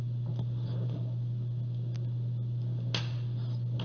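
A steady low hum with a few faint clicks.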